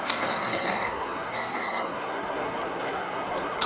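A bear-bag cable's pulley and line squeak in short repeated bursts as a food bag is hoisted up, over a steady rushing of creek water. A sharp click comes near the end.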